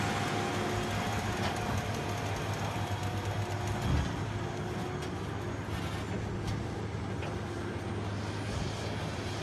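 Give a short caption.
Large articulated four-wheel-drive tractor's diesel engine working under load while towing tandem K-Tec pull-type scrapers that cut and load dirt: a steady low drone.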